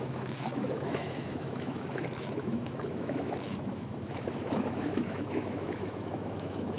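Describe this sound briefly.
Small waves lapping at the lake shore.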